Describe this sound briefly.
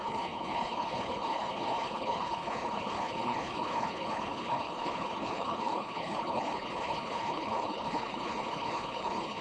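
MAP-gas hand torch burning with a steady hiss and a faint steady whistle, shrinking adhesive heat-shrink tubing over a crimped battery-cable lug.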